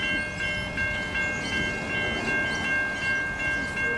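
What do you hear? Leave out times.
Level crossing warning bells ringing continuously in a rapid, even repeating pattern, the signal that a train is approaching, over steady low background noise.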